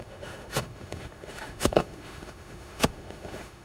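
A hand digging tool striking into garden soil, four sharp chops about a second apart, as the soil around a rooted boxwood cutting is dug out.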